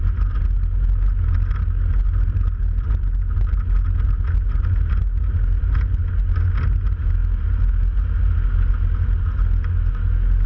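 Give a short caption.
Jabiru light aircraft engine running steadily on the ground, propeller turning, with a heavy low rumble from the propeller wash buffeting the microphone.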